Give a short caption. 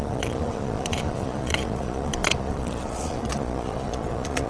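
TOPS Brothers of Bushcraft Fieldcraft knife's high-carbon steel blade shaving curls off a dry wooden stick to make a feather stick.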